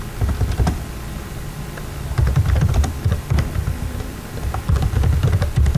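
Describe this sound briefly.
Typing on a computer keyboard: quick runs of keystrokes in four bursts separated by short pauses.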